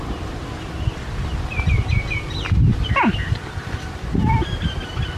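Short high-pitched animal chirps and a falling squeal, over low thumps and rustling.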